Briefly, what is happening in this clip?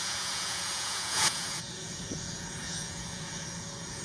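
Jet aircraft engines running steadily on the ground, the A-10's twin turbofans, heard as a continuous rushing noise.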